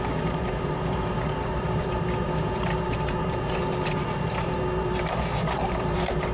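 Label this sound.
model handling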